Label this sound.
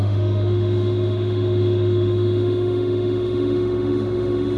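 heavy machinery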